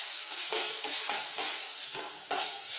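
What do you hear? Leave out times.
Chopped onions sizzling in hot melted butter in a stainless steel kadai.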